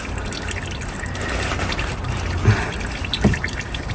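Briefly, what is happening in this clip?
Engine oil trickling steadily into a drain pan as the oil filter is loosened and drips.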